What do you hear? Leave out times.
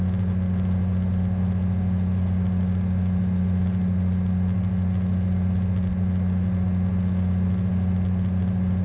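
Beaver RX 550 ultralight's engine and pusher propeller running steadily in level cruise flight, a constant low drone that holds its pitch throughout.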